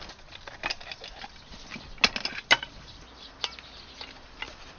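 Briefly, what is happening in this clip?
Handling of camp cooking gear on a slatted camp table.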